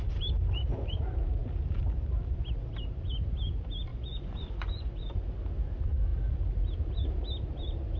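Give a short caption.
A duckling peeping in three quick runs of short, high chirps, with short pauses between them, as it is dangled from a fishing pole as live bait. A steady low rumble runs underneath.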